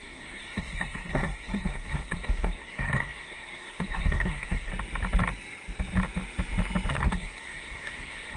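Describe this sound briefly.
Irregular muffled knocks, clicks and low thumps over a steady water background, picked up by a camera submerged in its waterproof housing. A faint steady hum comes and goes.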